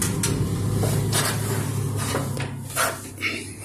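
A faint low hum that fades out about two and a half seconds in, with several light clicks and knocks scattered through it.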